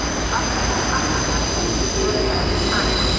Solingen, Deutschland - Rund um den Busbahnhof / Around the bus station
Geräusche rund um den Busbahnhof in Ohligs: Stimmen, Busse, PKW ein Zug, ein Presslufthammer an der Brücke 180 m südöstlich. / Noise around the bus station in Ohligsberg: voices, buses, cars, a train, a jackhammer on the bridge 180 meters to the southeast.